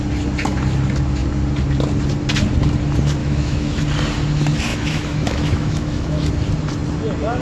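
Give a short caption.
Rackets hitting a tennis ball during a rally.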